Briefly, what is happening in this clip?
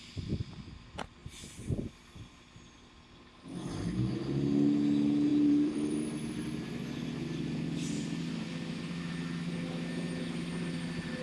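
Class 171 Turbostar diesel multiple unit pulling away.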